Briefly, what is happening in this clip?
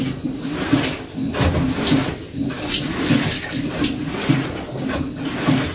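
GE GTW720BSN0WS high-efficiency top-load washer running a wash cycle: water sloshing and splashing in the tub over a steady low machine hum, rising and falling unevenly as the load is worked.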